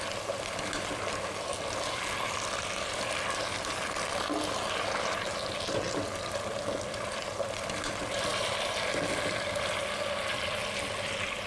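Chopped peppers, onions and other vegetables sizzling in an enamel pot over a gas burner while a spatula stirs them, with a few sharp clicks of the spatula against the pot.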